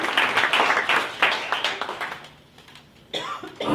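Audience applause dying away, thinning to a few scattered claps, followed near the end by a brief bit of a man's voice through a microphone.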